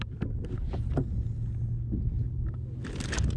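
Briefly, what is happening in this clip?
Scattered knocks and clicks of gear being handled on a bass boat's deck.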